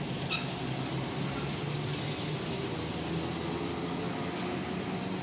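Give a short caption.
Series 2800 articulated tram passing close by on street track.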